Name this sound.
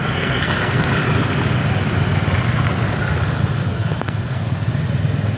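vehicle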